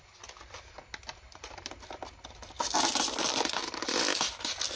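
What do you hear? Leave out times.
Cardboard and clear plastic blister packaging of a trading-card pin collection box being torn open and pulled apart: tearing card, crinkling plastic and sharp crackles.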